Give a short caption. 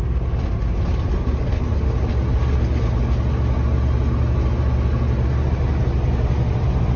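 Heavy truck's diesel engine running steadily under a load, a loud low drone heard from inside the cab.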